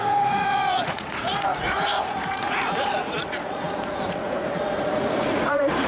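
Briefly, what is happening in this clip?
Long, high yells and screams of people during a bungee jump.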